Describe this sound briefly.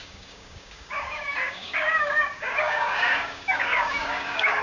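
A pack of beagles baying as they trail a rabbit on its scent.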